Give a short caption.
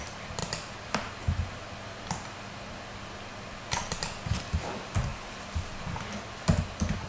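Scattered clicks of a computer keyboard and mouse as shortcuts and selections are made.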